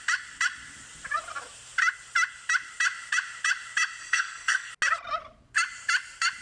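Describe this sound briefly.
Turkeys gobbling.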